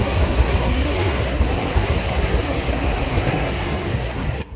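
Steady rushing of a muddy river flowing fast over rocks, with a low rumble of wind on the microphone. The sound cuts off suddenly almost a second before the end.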